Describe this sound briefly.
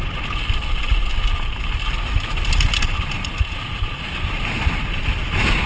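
A mountain bike descending a dirt singletrack: steady wind buffeting on the camera's microphone and rumble from the tyres and frame over the dirt. A few sharp knocks and rattles from the bike come over bumps.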